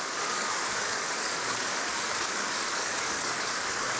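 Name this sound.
crowd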